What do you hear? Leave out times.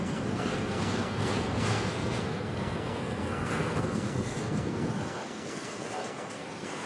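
Double-stack container well cars of a freight train rolling past, steel wheels rumbling and clicking on the rails.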